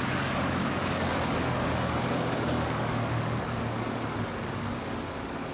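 Heavy thunderstorm rain falling steadily, a dense hiss, with a low rumble beneath it through the first few seconds that fades about two-thirds of the way in.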